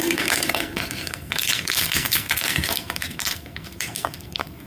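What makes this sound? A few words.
foil wrapper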